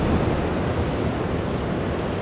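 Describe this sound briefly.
Ocean surf.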